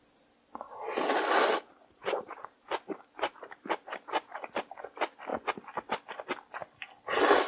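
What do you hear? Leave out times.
Close-miked eating of cold soup with thin somyeon noodles and raw seafood.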